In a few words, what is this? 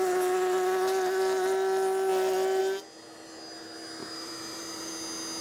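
router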